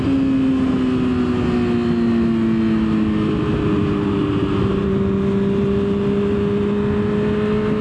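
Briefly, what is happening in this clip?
Motorcycle engine heard from the rider's seat, running at a steady cruise.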